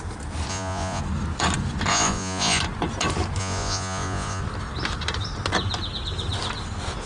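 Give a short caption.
Light metallic clicks and clinks of a truck air brake chamber and its steel clamp ring being handled and seated by hand.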